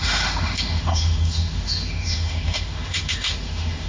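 Small birds chirping, with light clicks of a metal fork against a cast-iron Dutch oven as a roast is turned, and a louder clink near the end.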